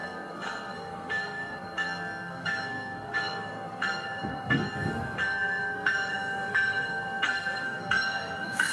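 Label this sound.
train bell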